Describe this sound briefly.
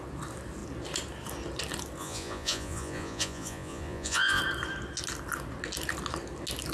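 A person biting into a hard, crisp gingerbread cookie.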